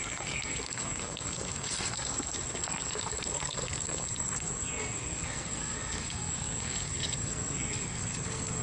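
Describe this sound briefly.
Outdoor forest ambience: a steady thin high-pitched whine.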